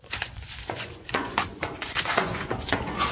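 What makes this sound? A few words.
footsteps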